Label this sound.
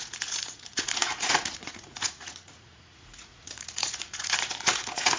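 foil wrapper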